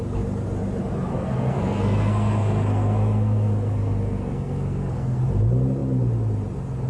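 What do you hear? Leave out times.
Car engine idling.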